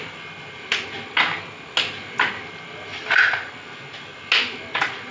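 Slate pencils being snapped by hand into short pieces: about eight short, crisp snaps at uneven intervals. The loudest comes about three and a half seconds in.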